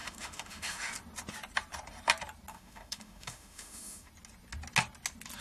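Irregular small clicks and taps of hands handling cables and parts inside an opened Roland R-8 drum machine's chassis.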